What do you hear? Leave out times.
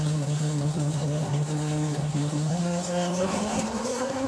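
Drag-race cars, a Mark 5 Toyota Supra among them, launching off the line at full throttle.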